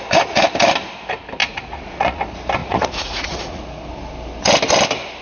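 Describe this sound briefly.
Ratchet wrench on a socket extension working the rear subframe bolts of a BMW E36: spells of quick metallic clicking and scraping, coming in several short bursts.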